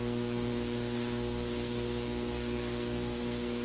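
Steady electrical mains hum with a layer of hiss, unchanging throughout.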